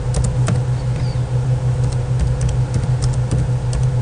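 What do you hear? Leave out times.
Typing on a computer keyboard.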